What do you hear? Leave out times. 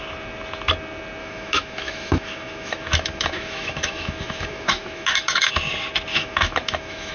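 Pliers clicking and scraping against screw heads and a metal bracket in irregular clusters of sharp taps, breaking off hardened thread lock.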